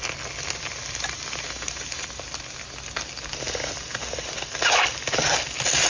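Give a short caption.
Spinach wrap batter cooking in an oiled frying pan, a low steady sizzle.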